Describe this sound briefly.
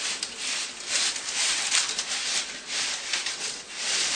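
Knife sawing back and forth through a baked chocolate cake to cut off its top layer.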